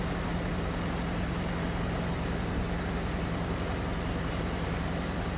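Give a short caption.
Boat engine running steadily, a constant low drone with an even rushing noise over it.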